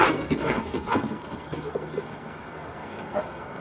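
A dog whimpering in a few short cries during the first second or so, then quieting, with one brief sound near the end.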